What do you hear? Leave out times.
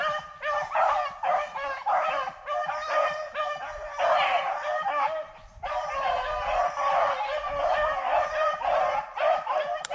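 A pack of beagles baying together on a freshly jumped rabbit's trail, several voices overlapping continuously.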